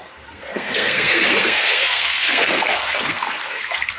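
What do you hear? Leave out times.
Heavy monsoon surf breaking and washing over a rocky shore.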